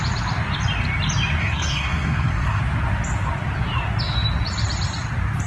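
Songbirds chirping in several short trilled phrases of rapid repeated high notes, over a steady low outdoor rumble.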